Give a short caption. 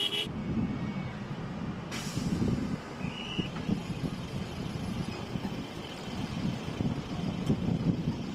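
A vehicle horn honking: three short toots.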